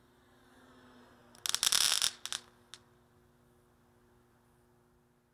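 A faint steady hum, then a short burst of rattling clatter about two seconds in, followed by a few single clicks.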